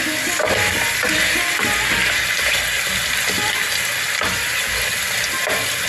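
Potatoes frying in hot oil in a pan while being stirred. There is a steady sizzle, with scattered scrapes and knocks of the utensil against the pan, the sharpest about half a second in and near the end.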